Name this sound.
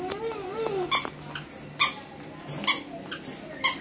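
cat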